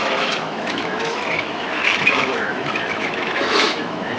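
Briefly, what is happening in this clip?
Battery-powered Thomas & Friends toy train's small geared motor whirring steadily.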